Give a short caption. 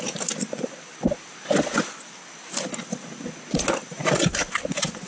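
Hands taking apart an Ender 5 3D printer's fan shroud and part-cooling fans from the hotend: scattered sharp clicks and taps with bursts of rustling as plastic parts, screws and wires are handled.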